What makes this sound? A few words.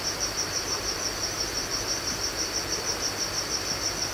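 trill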